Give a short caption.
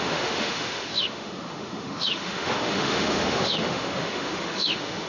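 Ocean surf washing on a beach, rising and falling in slow swells.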